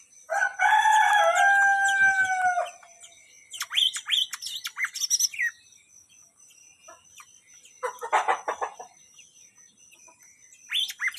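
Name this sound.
birds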